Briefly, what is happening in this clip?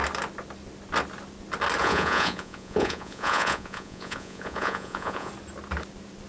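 Thin plastic packaging bag crinkling and rustling in irregular bursts as it is slit with a utility knife and pulled off a coiled cable.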